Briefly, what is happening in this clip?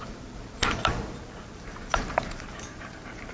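A beagle and a chihuahua moving about and playing on a vinyl floor.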